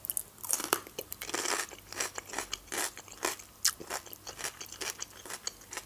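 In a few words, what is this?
chewing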